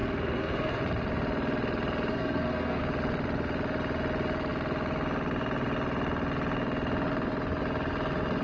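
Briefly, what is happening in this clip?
Wooden boat's engine running steadily under way, a constant drone that holds one pitch throughout.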